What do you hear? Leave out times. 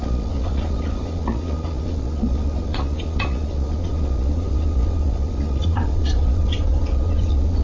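Eating sounds: light clicks and clinks of wooden chopsticks against a porcelain rice bowl, scattered irregularly.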